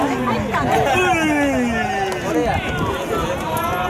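Several voices at a baseball game calling out in long drawn-out shouts that overlap and slide down in pitch: players' or spectators' chatter during the pitch.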